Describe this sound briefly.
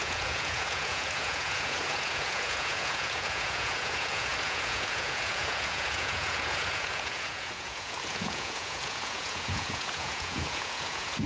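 Light drizzle falling, a steady even patter of rain.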